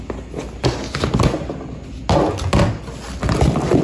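Hard plastic storage bin being opened and its contents handled: a series of irregular knocks and clacks of plastic, some with brief rustling.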